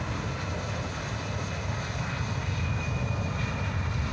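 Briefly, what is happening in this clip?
Airbus A330-300's two Rolls-Royce Trent 772 turbofans at takeoff power as the airliner accelerates down the runway. It grows steadily louder.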